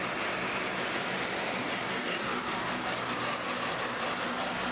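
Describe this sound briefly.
Corn-cleaning machine running: a small petrol engine drives its mesh-screen sieve while dried corn kernels pour through and rattle down the chute into a sack. A steady, even mechanical din with a constant hum underneath.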